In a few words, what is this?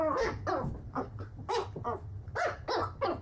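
dog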